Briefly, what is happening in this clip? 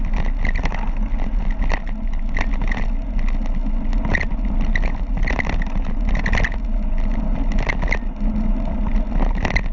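Mountain bike running fast downhill on rough ground: steady wind and tyre noise, with frequent short rattles and clatters throughout.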